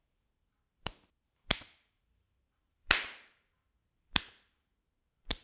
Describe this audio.
Slapping Face OWI
slapping someone or clap
indoors, or, outdoors, skin, slap